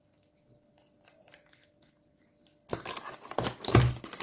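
Cardboard and paper packaging being handled: faint small clicks at first, then from about three seconds in a loud run of rustling and scraping as a small product carton is handled over the cardboard shipping box.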